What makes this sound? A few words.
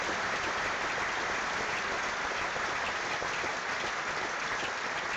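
applause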